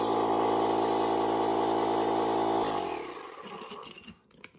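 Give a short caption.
Battery-powered Be Well Aero electric paddle board pump running steadily in deflate mode, sucking the air out of the board with a loud motor hum.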